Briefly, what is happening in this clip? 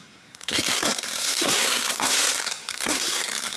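Aerial fireworks going off: after a brief lull, about five sharp booms of bursting shells.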